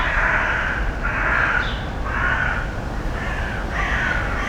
Berlin Bürknerstr., backyard window - dun crows
suddenly, a bunch of dun crows (corvus cornix) invaded my backyard
(Sony PCM D50 internal mics)